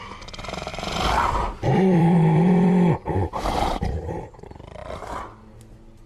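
Spotted hyena growling. The growl builds over a couple of seconds into a loud, steady, pitched growl held for about a second, then comes as a shorter growl and dies away.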